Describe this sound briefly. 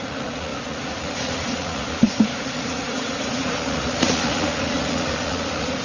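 Steady humming buzz of a mass of Asian honeybees (Apis cerana) on an opened hive with its frames lifted.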